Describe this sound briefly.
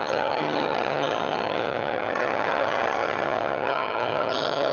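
Live basketball play in a gym: a ball bouncing on the hardwood, shoes squeaking on the court and indistinct shouts from players and spectators, all echoing in the hall.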